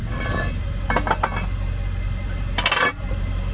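Steel wheel-lift arm being pushed along the tow truck's wheel-lift crossbar and clanking into place. Several metal clinks and scrapes, with the loudest clank about two and a half seconds in.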